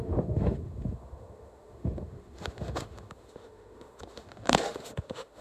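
Handling noise from a handheld phone microphone being moved about outdoors: a low rumble at first, then scattered knocks and rustles, with one sharp bump about four and a half seconds in.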